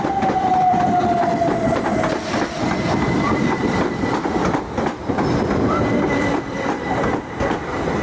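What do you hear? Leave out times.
Class 377 Electrostar electric multiple unit running into the platform, its wheels clattering over rail joints.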